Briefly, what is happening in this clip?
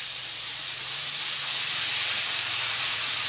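Fish frying in hot oil in a wok: a loud, steady sizzle that starts suddenly as the fish goes into the oil.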